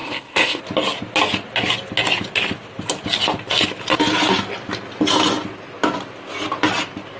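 Steel spoon stirring a thick curry paste in a steel cooking pot, scraping and clinking against the pot's sides and bottom in irregular strokes, several a second.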